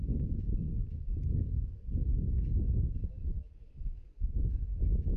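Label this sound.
wind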